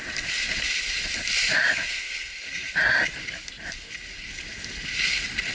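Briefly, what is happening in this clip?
Skis running fast on packed snow, with wind rushing over the camera microphone and a steady high whine.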